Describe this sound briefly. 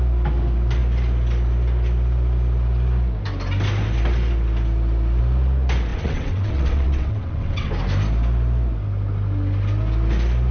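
Weidemann compact loader's diesel engine running steadily, with a hydraulic whine that rises and falls as the boom works and sharp metal clanks and knocks several times.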